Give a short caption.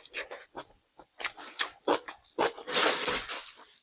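Close-miked eating sounds of a person chewing a mouthful of rice and vegetable curry eaten by hand: many short mouth clicks and smacks.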